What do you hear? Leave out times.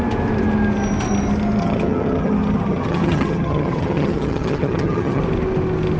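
Bus engine and transmission heard from inside the bus, with a steady low rumble under a pitched whine.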